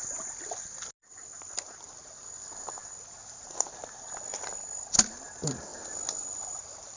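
Night insects, crickets, chirring in a steady high-pitched drone that cuts out for a moment about half a second in. A few scattered knocks sound over it in the second half.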